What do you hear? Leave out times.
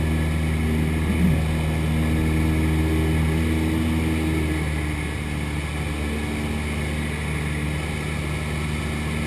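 Cessna 172's piston engine and propeller droning steadily, heard in the cabin.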